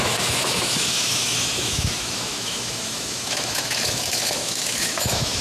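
Porterhouse steak searing in butter in a hot pan: a steady sizzle, easing a little midway, with a few light clicks and a knock about four and a half seconds in.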